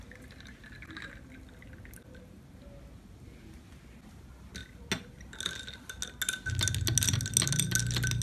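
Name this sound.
drinking glass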